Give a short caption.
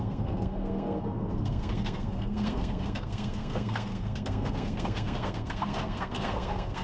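Turbocharged flat-four engine of a 2002 Subaru Impreza wagon rally car, heard from inside the cabin, revving up and dropping back again and again through gear changes at full pace on a gravel stage. Gravel constantly clicks and pings against the car's underbody.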